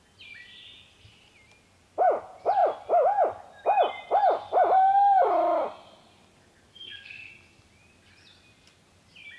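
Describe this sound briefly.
Imitated barred owl hoot from a turkey hunter, used as a locator call to make a gobbler answer: two loud runs of about six quick hoots, each ending in a long falling note. Faint songbird chirps between the runs.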